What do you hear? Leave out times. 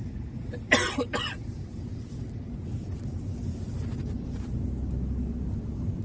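Steady low road and engine rumble inside a moving car's cabin, getting a little fuller as the car gathers speed.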